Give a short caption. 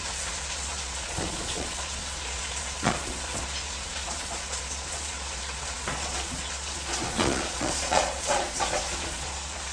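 Steady sizzling hiss of food frying in a pan on the stove, with scattered soft clicks and rustles as glass noodles and vegetables are tossed by hand in a large bowl.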